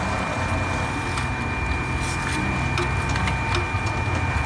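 HP Color LaserJet Pro MFP M177fw colour laser printer running through its start-up initialization: a steady high whine over a low hum, with a few sharp mechanical clicks. The whine stops shortly before the end.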